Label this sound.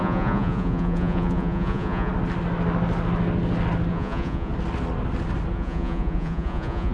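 engine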